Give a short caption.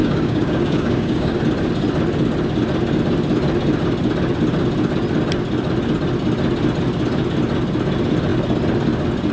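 ALCO switcher locomotive diesel engine idling steadily, a low even hum.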